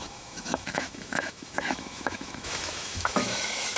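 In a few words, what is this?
knife chopping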